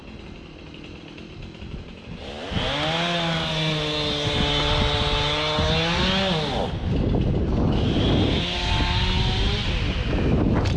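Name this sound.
chainsaw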